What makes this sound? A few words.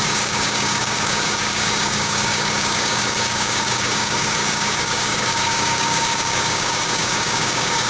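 car engine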